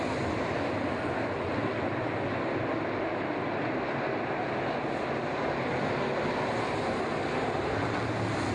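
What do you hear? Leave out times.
A pack of dirt late model race cars racing on a dirt oval, their V8 engines merging into one loud, steady din.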